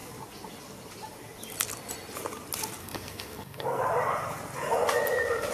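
Macaques calling: two rough, noisy calls of about a second each, a little past halfway, among scattered sharp clicks and ticks.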